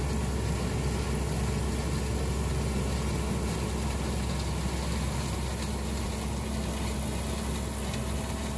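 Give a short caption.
1975 John Deere combine running steadily while harvesting corn: a loud, even drone with a strong low engine hum.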